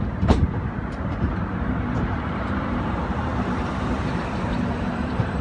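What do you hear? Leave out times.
Southern passenger train running past along the platform: a steady rumble of wheels and running gear, with a few sharp clicks early on as the wheels cross rail joints.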